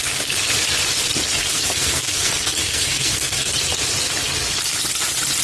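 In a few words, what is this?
frying pan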